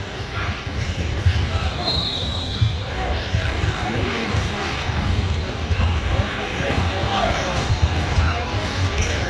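A basketball bouncing on a hardwood gym floor, with footsteps and voices echoing in a large hall.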